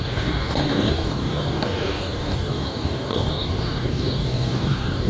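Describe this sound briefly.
Tennis racket strings striking the ball in a rally.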